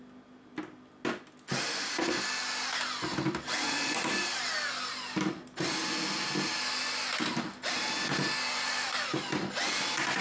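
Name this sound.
electric screwdriver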